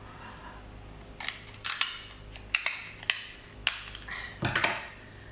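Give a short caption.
Scissors snipping through the shell of a cooked king crab leg.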